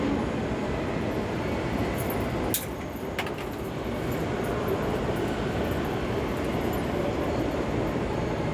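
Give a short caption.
Steady, loud machinery drone with a few sharp clicks or taps.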